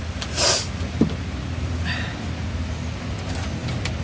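A wooden board handled and rubbed by hand: a brief scrape about half a second in, then a couple of light knocks and a short rasp. Under it runs a steady low motor-like rumble.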